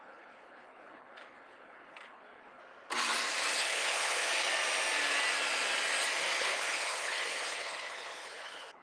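Handheld circular saw cutting through a wooden board. The blade's whine and the rasp of the cut start suddenly about two and a half seconds in. They last about six seconds, ease off a little toward the end, then cut off abruptly. Before the cut there is only faint ambience with a couple of small clicks.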